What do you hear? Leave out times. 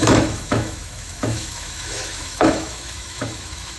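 Wooden spatula stirring and scraping thick tomato-onion masala around a nonstick frying pan over a low, steady sizzle.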